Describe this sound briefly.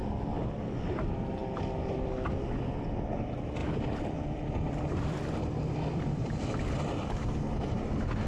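Wind buffeting the microphone and small waves lapping at a bass boat's hull, under the steady electric whine of the bow-mounted trolling motor, whose pitch shifts now and then.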